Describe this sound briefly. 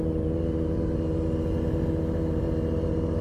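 Sport motorcycle engine running at steady revs while the bike cruises, one even engine tone that neither rises nor falls.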